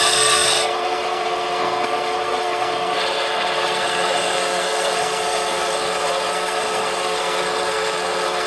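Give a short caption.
Electric disc sharpener running with a steady hum while an old Disston chisel's steel bevel rubs against the spinning abrasive disc.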